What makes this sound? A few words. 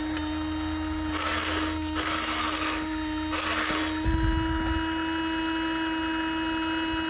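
water pump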